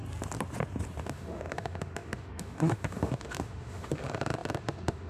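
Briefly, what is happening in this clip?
Inflated latex balloons being squeezed and rubbed against hands and clothing: a scatter of sharp rubbery squeaks and crackles as they are pressed hard to try to make them burst.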